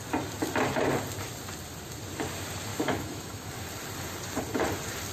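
Butter sizzling faintly on a hot tawa as halved pav buns are pressed down into it, with a few soft taps and rustles of bread and hands against the pan.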